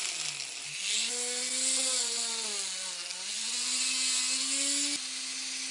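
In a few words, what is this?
rotary tool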